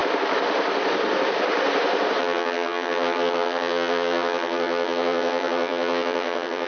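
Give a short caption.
Military helicopter rotor beating rapidly over a steady wash of wind and engine noise.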